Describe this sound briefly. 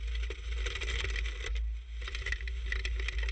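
Snow crunching and scraping against a tractor-mounted snow pusher as it is pushed through deep snow, a dense crackling hiss. Under it the John Deere 1026R's diesel engine runs steadily with a low rumble and hum.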